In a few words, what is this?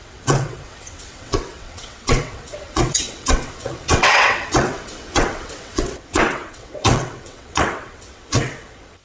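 slime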